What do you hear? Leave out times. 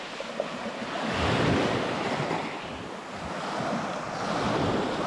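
Small sea waves breaking and washing up a fine shingle beach.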